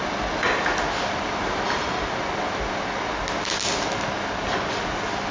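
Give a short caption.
A utensil scraping and tapping against an empty non-stick pan being preheated dry on a gas burner: about six short clatters.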